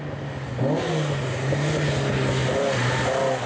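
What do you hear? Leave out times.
A classic Alpine A110 rally car driving past at speed.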